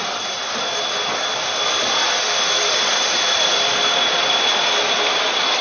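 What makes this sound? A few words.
steam locomotive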